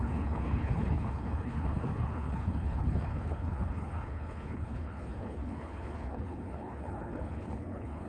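Double-stack container train rolling past at a distance: a steady low rumble of wheels on rail that eases a little about halfway through.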